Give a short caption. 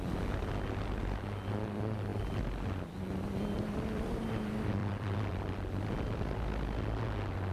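Small camera drone's propellers running steadily as it hovers low, heard up close from its onboard camera, with wind noise on the microphone.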